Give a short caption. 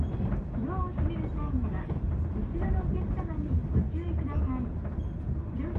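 Inside a JR East KiHa 110 series diesel railcar on the move: a steady low rumble from the running gear and engine, with a few clicks from the wheels over the rails. People's voices carry on over it.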